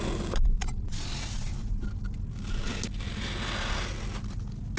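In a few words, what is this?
kinetic sand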